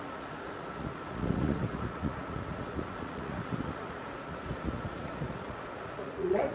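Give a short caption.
Wind gusting against the microphone on the open deck of a moving river cruise ship, over the ship's steady low engine hum.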